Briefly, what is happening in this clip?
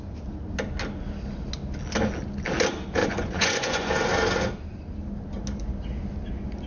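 Hand ratchet clicking in short runs as it works a tight lower radiator support bolt on an extension.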